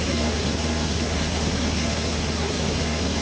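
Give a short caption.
Steady drone of a Mooney M20J 201's four-cylinder Lycoming IO-360 engine and propeller in flight, heard inside the cabin: a strong low hum with steady tones above it, unchanging throughout.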